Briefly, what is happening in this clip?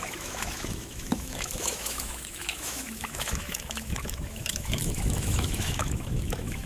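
Kayak paddles dipping and splashing in river water, with scattered drips and splashes.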